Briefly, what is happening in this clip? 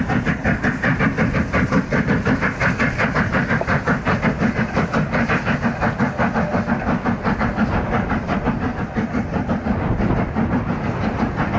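LMS Royal Scot class three-cylinder 4-6-0 steam locomotive 6100 Royal Scot working hard with a train, its exhaust beats coming in a rapid, even rhythm.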